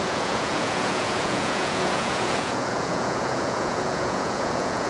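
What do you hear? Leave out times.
Mountain creek rushing and cascading over boulders: a steady, loud wash of water.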